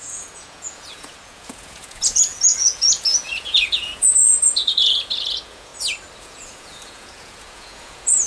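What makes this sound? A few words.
songbird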